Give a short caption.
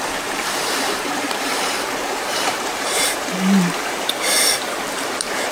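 Soft rustling of hands pulling flesh off a grilled fish laid on large leaves.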